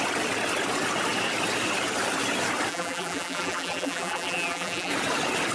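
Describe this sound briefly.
A shallow river flowing steadily over rocks and boulders: a constant, even rush of running water.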